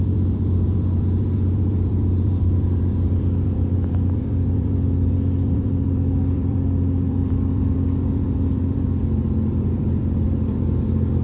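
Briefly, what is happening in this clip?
Diesel railcar engine running steadily under a moving train, heard from inside the passenger cabin.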